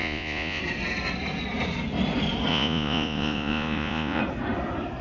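Military jet flying overhead, its engine whine falling slowly and steadily in pitch as it passes, over a steady rumble.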